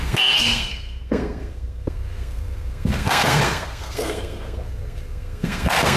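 Baseball bat hitting balls off a batting tee: three sharp hits about two and a half seconds apart, each fading quickly, the first with a brief high ring.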